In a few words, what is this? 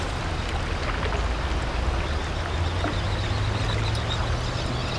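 boat motor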